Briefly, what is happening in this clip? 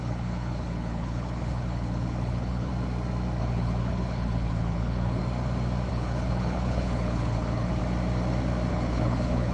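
JCB backhoe loader's diesel engine working under load as the machine pushes soil and tree debris with its front bucket. It runs with a steady note that wavers slightly in pitch and grows gradually louder as the machine comes closer.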